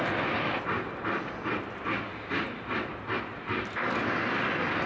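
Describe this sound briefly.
Narrow-gauge Durango and Silverton steam locomotive. First comes a loud steady running rumble picked up by a camera fixed to the front of the engine. After a sudden change.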